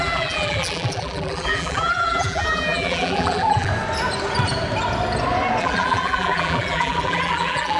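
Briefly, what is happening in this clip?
Basketball game sounds on a hardwood court in a large, echoing gym: the ball bouncing as it is dribbled, many short squeals of sneakers on the floor, and players' voices calling out.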